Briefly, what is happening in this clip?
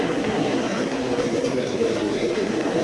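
Jet fighter's engine running up, a steady roar with a whine that climbs slowly in pitch.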